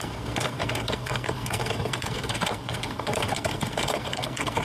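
Computer keyboard being typed on: irregular runs of key clicks, some keystrokes louder than others, over a faint steady low hum.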